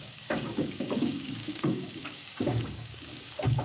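A man eating close to the microphone: chewing and mouth sounds with short murmured hums, coming every second or so.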